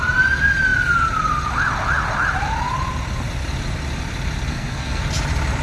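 Emergency vehicle sirens: a slow rising-and-falling wail, then a brief fast yelp about two seconds in and another shorter wail that fades out a little after three seconds. A steady low rumble runs underneath.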